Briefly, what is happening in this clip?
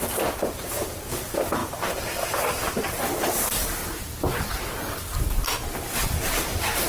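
A dog crinkling and tearing at a colourful package pinned under its paw, making irregular crackles and rustles with a few sharper snaps.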